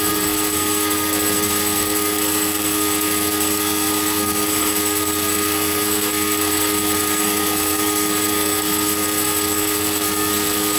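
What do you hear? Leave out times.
Steady background hum and hiss with several constant tones, unchanging throughout: room tone with no distinct event.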